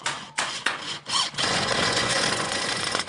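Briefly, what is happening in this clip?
Knocks and clicks of pine boards being handled and set together.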